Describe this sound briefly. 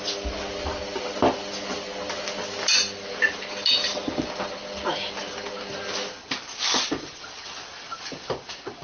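Clinks and knocks of kitchen items (jars, a utensil holder, a wooden cutting board) being picked up and set down on a stone worktop while it is cleaned, several sharp knocks scattered through.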